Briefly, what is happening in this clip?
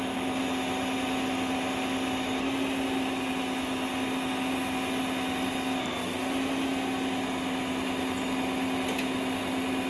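Skip loader truck's engine running at a steady raised idle to drive the hydraulic pump for the loader arms, a constant hum with small shifts in pitch as the arms are worked.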